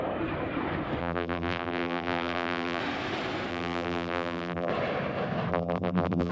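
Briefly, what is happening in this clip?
Jet-engine roar of low-flying F-16 fighter jets.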